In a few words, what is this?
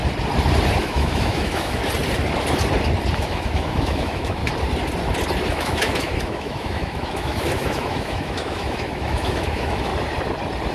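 freight train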